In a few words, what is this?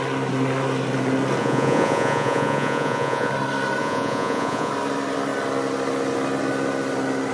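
pressure washer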